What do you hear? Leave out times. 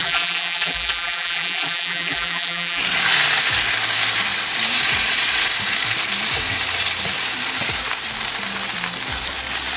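Chicken chapli kebab patties sizzling in shallow oil in a nonstick frying pan as they are turned over with a spatula.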